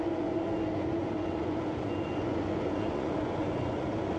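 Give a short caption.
2009 Gleaner A66 combine running at a standstill, its AGCO Sisu six-cylinder diesel and machinery giving a loud, steady hum.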